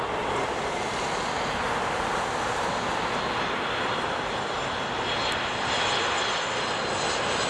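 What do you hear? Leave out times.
Jet airliner on approach to land, its turbofan engines making a loud, steady rushing noise.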